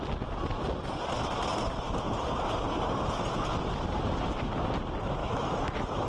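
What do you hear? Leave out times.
Wooden roller coaster train running over its track: a continuous loud rumble and rattle with heavy wind rush on the microphone. Riders' voices come through.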